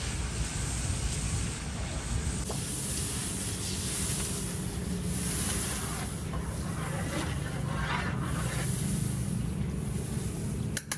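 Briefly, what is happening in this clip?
Sliced onions frying in oil in a large steel pulao cauldron, stirred with a metal ladle that clicks and scrapes against the pot.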